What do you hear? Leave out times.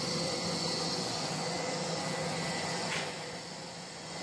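DG95 twin-screw corn puff snack extruder line running.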